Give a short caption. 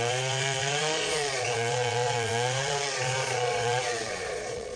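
Large two-stroke Stihl chainsaw running.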